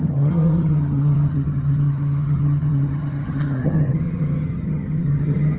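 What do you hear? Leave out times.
Snowmobile engine running under throttle while the sled ploughs through deep powder, its pitch rising and falling again and again as the throttle is worked.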